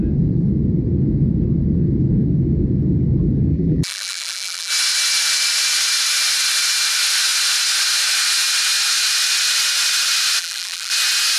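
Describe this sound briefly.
Boeing 737-800 jet noise.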